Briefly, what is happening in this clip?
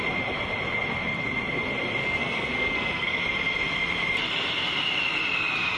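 F-22 Raptor's twin afterburning turbofan engines heard from the ground during aerobatic flight.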